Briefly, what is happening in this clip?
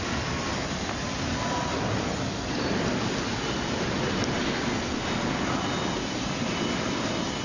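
CNC flatbed cutter running through a topsheet cut, a steady machine hiss with a thin whine.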